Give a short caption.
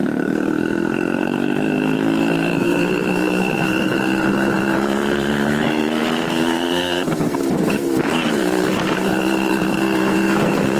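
Motorcycle engine heard from on board while riding.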